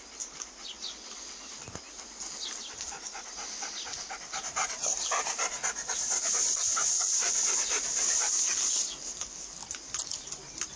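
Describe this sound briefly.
Alaskan Malamute panting.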